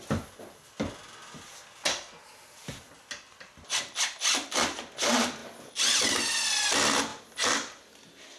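A few wooden knocks on the ladder's treads, then a cordless drill-driver whirring in short bursts and for about a second near the end as it drives a screw through a foot cap into the ladder's wooden stile.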